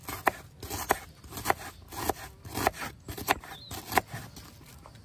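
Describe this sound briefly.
A kitchen knife slicing an onion on a wooden cutting board.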